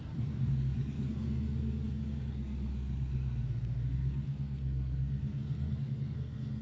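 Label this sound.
car engine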